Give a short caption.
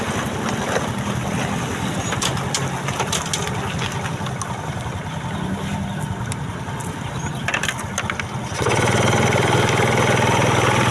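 Motorcycle engine running steadily on the move, with tyres crunching and clicking over a wet gravel road.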